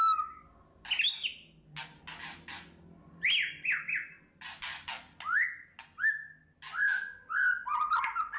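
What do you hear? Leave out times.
White-rumped shama (murai batu) singing a long run of varied whistled phrases mixed with sharp clicking notes.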